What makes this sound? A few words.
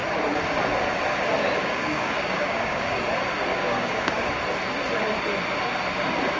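ambient noise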